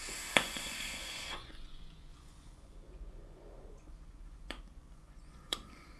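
A draw on a rebuildable dripping atomiser (Requiem RDA) with a 0.3-ohm coil fired at 65 watts: a steady hiss of air pulled through the atomiser as the coil fires, lasting about a second and a half, with a single click about half a second in. Then near silence with a couple of faint ticks.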